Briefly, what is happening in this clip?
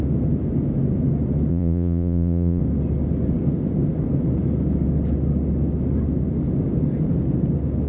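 Jet airliner cabin noise during the climb after takeoff: the steady, low, even rumble of the engines and airflow over the fuselage, with a constant deep hum underneath.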